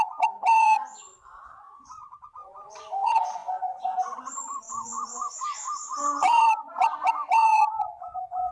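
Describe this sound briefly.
Zebra dove (perkutut Bangkok) cooing in runs of quick, wavering notes.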